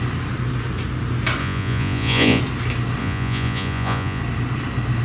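A metal spoon clinking and scraping against a clear glass trifle bowl and a stainless steel mixing bowl as a cream cheese mixture is spooned in and spread. There are a few short clinks, the loudest about two seconds in, over a low steady hum.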